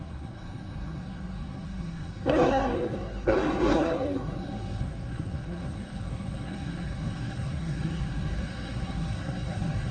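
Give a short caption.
Norfolk Southern diesel locomotives leading a coal train sound their air horn in three groups.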